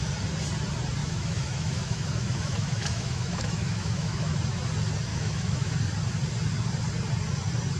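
A steady low rumble under an even hiss, with two faint clicks about three seconds in.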